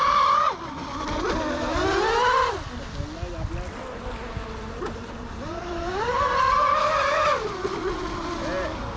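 Model boat's motor running out on the water, its whine climbing in pitch on bursts of throttle and dropping back between them, three times.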